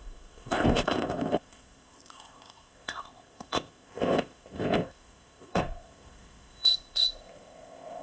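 Kitchen handling sounds: scrapes, clicks and a sharp knock as a moka pot is filled with ground coffee and put together. Then two short high beeps from an electric hot plate's touch control as it is switched on, followed by a faint steady hum.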